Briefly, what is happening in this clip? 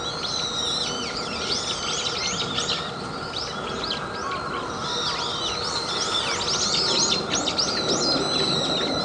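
Small birds chirping busily, many short high calls overlapping throughout, over steady outdoor background noise with a faint continuous hum.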